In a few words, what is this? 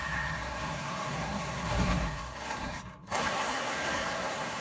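reciprocating saw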